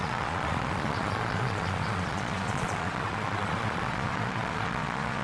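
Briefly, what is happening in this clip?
Steady background rumble and hiss of distant traffic.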